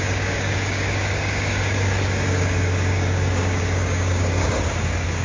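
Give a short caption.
Massey Ferguson 385 tractor's four-cylinder diesel engine running steadily under load, powering a wheat thresher through its PTO shaft, with the thresher's drum whirring as sheaves are fed in.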